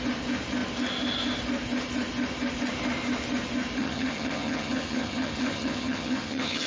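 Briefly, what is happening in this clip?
A steady low hum pulsing at an even rate. Over it come faint handling noises as a glued PETG strip is twisted in the hands.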